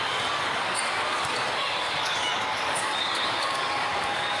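Steady din of a large indoor hall holding many volleyball matches at once: crowd chatter mixed with scattered sharp hits and bounces of volleyballs.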